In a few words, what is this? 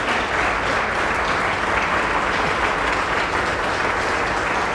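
applause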